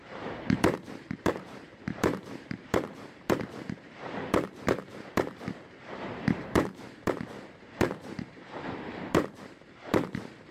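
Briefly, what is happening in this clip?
Aerial fireworks going off in rapid succession.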